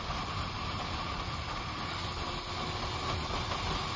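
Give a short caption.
Motorcycle engine running at highway cruising speed under a steady rush of wind noise, with a constant hum.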